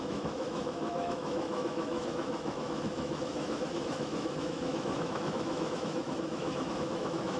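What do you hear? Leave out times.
GWR steam railmotor No. 93, a self-propelled steam carriage, running along the track: the steady rolling of the carriage with wheels clicking over the rail joints.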